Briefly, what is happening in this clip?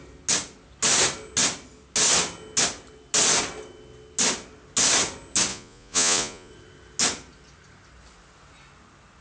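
Hammer blows.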